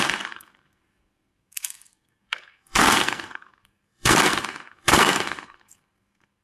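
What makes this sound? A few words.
pistol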